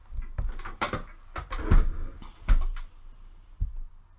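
A few soft knocks and light scratches from a fine-tip pen and hand against a spiral sketch pad, the loudest knock about two seconds in.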